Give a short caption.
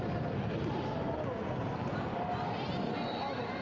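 A basketball bouncing on a hardwood gym court during play, among the shouting voices of players and spectators in the gym.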